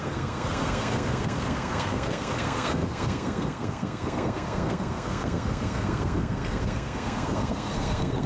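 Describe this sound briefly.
Wind buffeting the microphone over the steady rumble of a Herzog rail maintenance train rolling slowly past on the track.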